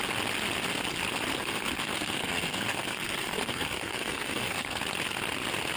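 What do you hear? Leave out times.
Rain coming down in a quick downpour, a steady, dense patter of drops on tent fabric.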